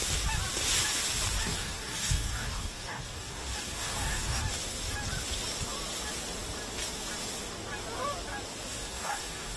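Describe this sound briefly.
Flock of Canada geese honking.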